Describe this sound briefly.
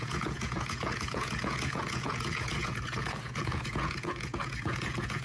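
An egg wash of eggs and heavy cream being stirred briskly in a small bowl: rapid, continuous clicking and scraping of the utensil against the bowl, over a steady low hum.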